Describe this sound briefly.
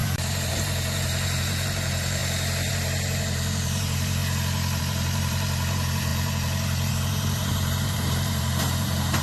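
The engine of a small wooden canal boat idling steadily, a low even drone.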